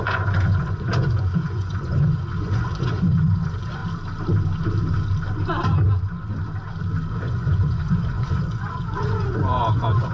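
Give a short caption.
Fishing boat's engine running under way, a loud steady low drone.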